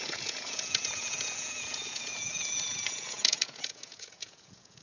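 Child's battery-powered ride-on toy scooter running: the electric motor and plastic gearbox whine at several steady pitches, with clicking and grit from the plastic wheels on the asphalt. The whine stops with a sharp click about three and a half seconds in.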